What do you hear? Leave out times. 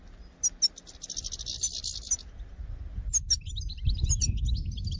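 A flock of European goldfinches twittering and squabbling: the flock chatter used as a lure call for trapping goldfinches.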